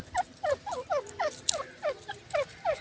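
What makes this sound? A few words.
francolin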